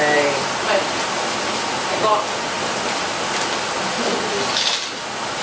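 Carbonated gimlet poured from a Perlini shaker through a fine strainer into a cocktail glass: a steady liquid trickle over room hiss, with faint voices now and then.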